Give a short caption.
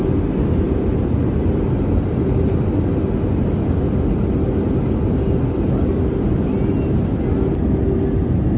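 A vehicle in motion, heard from inside.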